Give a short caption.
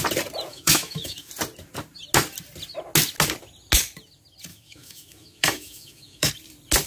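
Chickens clucking.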